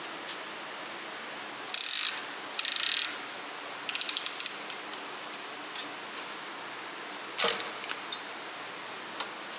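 Hand ratchet wrench clicking in several short runs, with one sharp metal clack about seven and a half seconds in.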